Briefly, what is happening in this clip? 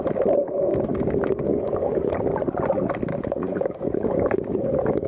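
Muffled underwater ambience recorded by a submerged camera.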